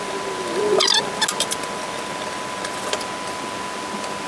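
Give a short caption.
Hands handling wiring and small plastic parts: scattered sharp clicks and taps, short rustles and a few brief scraping slides, over a faint steady high whine.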